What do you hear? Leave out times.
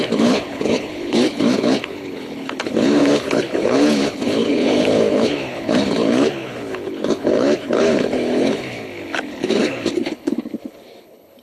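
Kawasaki KX250 two-stroke dirt bike engine revving up and down over and over as the throttle is worked.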